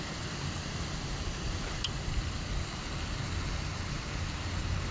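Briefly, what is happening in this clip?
Steady outdoor hiss over a low rumble.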